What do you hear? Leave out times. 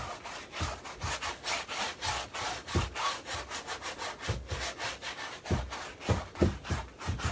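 Paintbrush scrubbing paint onto a stretched canvas in quick, repeated scratchy back-and-forth strokes.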